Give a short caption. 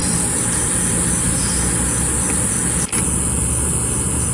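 Steady, high-pitched drone of a tropical insect chorus.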